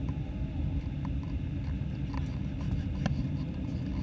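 Steady cabin noise of an Airbus A318-111 on approach: the low rumble of its CFM56 engines and the airflow over the fuselage, heard from a window seat. A faint click comes about three seconds in.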